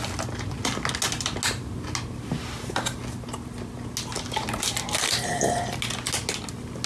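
Snack bar wrapper crinkling in the hands as it is opened, in faint scattered crackles, followed by quieter clicks and crunches of chewing the crunchy grain bar.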